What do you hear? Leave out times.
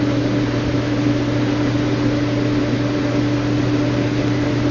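A steady low hum with a held droning tone and an even hiss over it, unchanging throughout.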